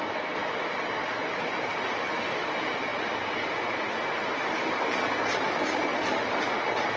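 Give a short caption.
A freight train's bogie hopper wagons rolling past at speed: a loud, steady rumble and rattle of wheels on rail.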